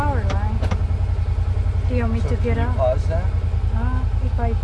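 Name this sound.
side-by-side engine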